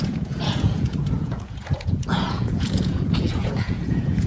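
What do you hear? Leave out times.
Wind rumbling steadily on the microphone.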